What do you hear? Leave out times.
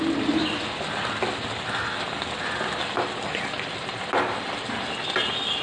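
Plastic spatula stirring thick chicken masala in a nonstick kadai, with five or six sharp knocks of the spatula against the pan, over a steady low sizzle from the masala cooking on the burner.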